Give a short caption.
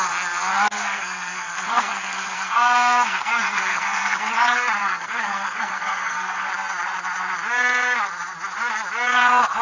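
Handheld rotary tool with a brass wire wheel running at high speed.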